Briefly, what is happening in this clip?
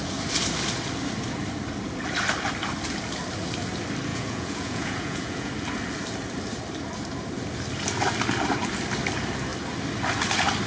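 Steady rush of muddy rainwater flowing, with a few brief splashes and rustles from young monkeys in the water and in the branches.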